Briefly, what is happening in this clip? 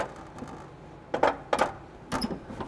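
A hand wrench working on the steering shaft's fasteners, metal on metal, in irregular bursts of short clicks and clinks.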